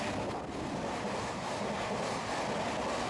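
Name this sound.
train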